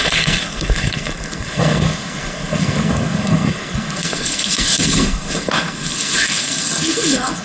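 Small wood campfire crackling faintly, with a few sharp pops in the second half.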